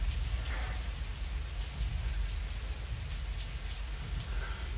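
Steady heavy rain hissing down, over a deep, steady low rumble.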